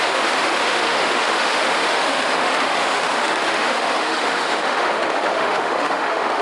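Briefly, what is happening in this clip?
Motorcycle riding along a road, heard from a mic mounted on the bike: a steady rush of wind and road noise mixed with the engine running.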